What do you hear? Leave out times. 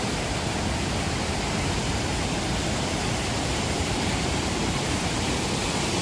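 Rhine Falls' white water rushing as a steady, loud wash of noise.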